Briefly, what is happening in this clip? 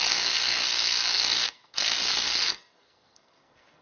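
Power ratchet running in bursts as it tightens the brake caliper bolts.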